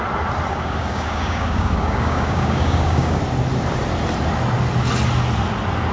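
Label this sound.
vehicle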